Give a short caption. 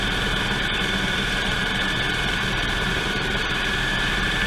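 Steady in-cabin noise of a Eurocopter EC120 Colibri helicopter in flight: the Turbomeca Arrius turboshaft's high whine over the low, constant rumble of the main rotor.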